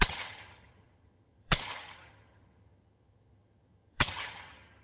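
.22 LR rifle firing three shots of 40-grain hollow-point ammunition: a sharp crack that dies away over most of a second, a second shot about a second and a half later, and a third about two and a half seconds after that.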